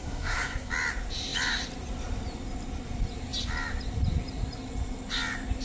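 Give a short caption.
Crow cawing repeatedly.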